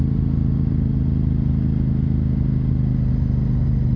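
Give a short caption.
Honda RC51's 1000cc V-twin engine running at a steady cruise, its note holding level throughout with no revving or gear changes.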